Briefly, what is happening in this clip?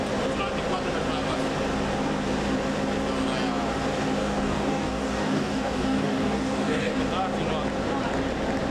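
Steady low hum of idling coaches standing at the kerb, with faint voices of people nearby.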